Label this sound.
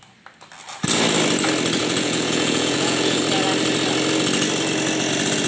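chainsaw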